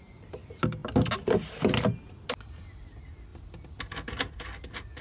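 Knocks and clunks as a BMW E46 coupe rear light cluster is handled and fitted into place on the car, the loudest about one and a half seconds in. Near the end comes a run of quick light clicks as it is secured from inside the boot.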